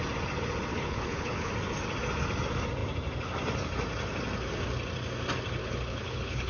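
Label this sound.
truck engine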